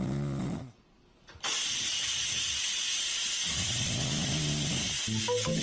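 Sleeping kitten snoring, a couple of slow rasping breaths with a steady hiss between them. A tune of short notes starts near the end.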